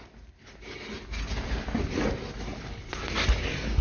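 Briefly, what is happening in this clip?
Clothing scraping and rustling against rock during a crawl through a tight cave passage, with irregular knocks and handling noise on the phone and a low rumble underneath.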